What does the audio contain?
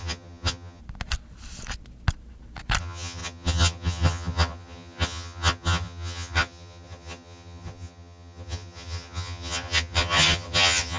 Cassette tape handling / creaky hinge of cassette tape case / fingers taping on plastic / shaking tape
Recorded with Zoom H6N + Rode NTG2
cassette, cassette-tape, tape